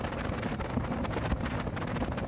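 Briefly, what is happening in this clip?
Bajaj CT100's small single-cylinder four-stroke engine running steadily while riding, with wind buffeting the microphone.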